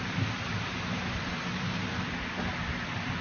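Steady hiss of background noise with a faint low hum underneath, no distinct events.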